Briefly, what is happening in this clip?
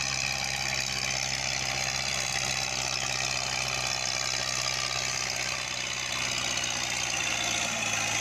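Tractor diesel engine running steadily at a low, even pitch while hauling a heavily loaded sugarcane trailer, growing gradually louder as it comes closer.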